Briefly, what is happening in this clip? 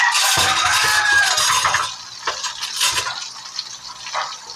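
Oil sizzling steadily as breaded fish fillets deep-fry in a wok.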